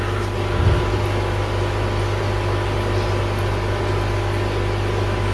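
Steady low electrical hum of running aquarium equipment, with a fainter higher tone over it. A soft bump of handling about half a second in.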